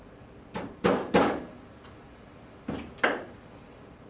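Five sharp knocks, three in quick succession about a second in and two more near the three-second mark. A wooden paint-stirrer strip is being struck to drive a chair sling's retainer cord into the frame channel.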